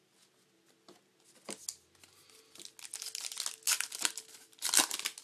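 A trading-card pack wrapper being torn open by hand, crinkling and tearing. The sound starts about one and a half seconds in, grows busier, and is loudest near the end.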